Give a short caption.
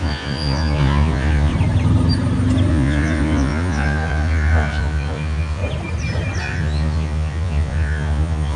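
Birds chirping and calling, many short calls overlapping.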